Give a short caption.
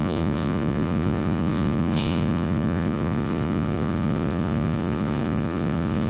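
Steady mechanical rushing noise of a restaurant kitchen.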